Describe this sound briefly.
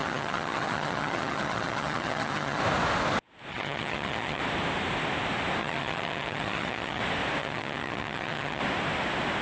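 Steady rushing of the Krimml Waterfalls, a high waterfall plunging over rock.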